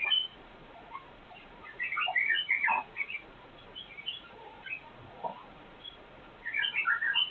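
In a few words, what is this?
bulbul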